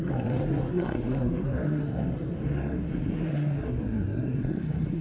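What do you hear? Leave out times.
ATV engine running steadily while riding.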